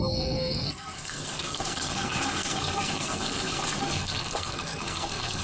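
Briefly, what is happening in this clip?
Crickets chirring steadily over a low rumbling noise.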